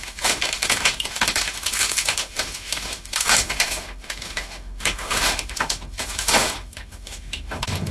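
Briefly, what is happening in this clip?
Dry reed matting crackling and rustling with irregular clicks and taps as a roll of it is handled and spread over timber roof beams.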